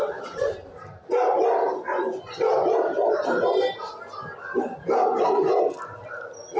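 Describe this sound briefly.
Dogs barking in a shelter kennel, a near-continuous run of barks with a few short lulls.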